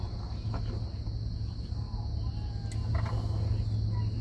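Steady high-pitched chorus of insects from the wooded bank, with a low steady hum underneath and a brief faint knock about three seconds in.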